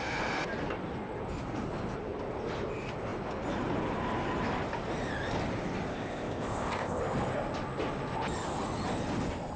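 Car assembly-line machinery running: a steady mechanical din from robots and conveyors, with thin whining tones that come and go and a few sharp clicks.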